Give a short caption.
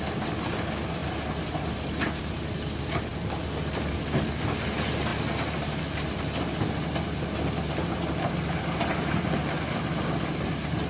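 River rock and crushed coal sliding and clattering down into an opening in a barge deck, a dense rattle of stones with many small clicks of rock on rock and steel. Under it a diesel engine drones steadily.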